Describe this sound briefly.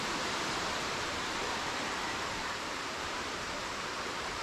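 Ocean surf washing onto the beach: a steady rushing hiss of breaking waves that swells and eases slowly.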